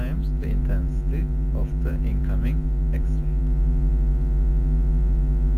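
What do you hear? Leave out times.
Loud, steady electrical mains hum on the recording: a low drone with a ladder of higher overtones.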